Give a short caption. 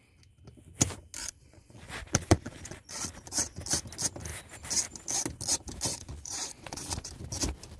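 Plastic dash trim being worked loose with a plastic pry tool and hand tools: many irregular clicks, knocks, scrapes and rattles as clips pop and panels and tools move.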